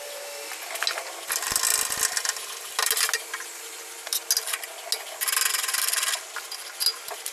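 Hands handling a resin-cast wood blank in the metal chuck of a stopped wood lathe: faint, irregular rubbing and scraping with scattered sharp clicks, over a faint steady hum. The sound cuts off near the end.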